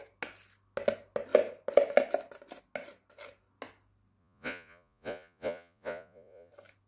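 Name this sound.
plastic container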